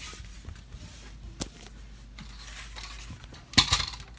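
Handling noise from a phone camera being moved by hand: a low rumble, one sharp click about one and a half seconds in, and a louder short burst of knocks and rustling near the end.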